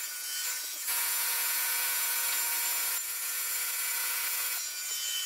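Benchtop table saw running with a steady whine and cutting through wood. The cutting noise grows louder about a second in, eases off around the middle, and rises again near the end.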